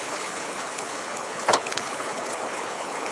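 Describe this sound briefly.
Steady rushing of wind and rain close to a tornado.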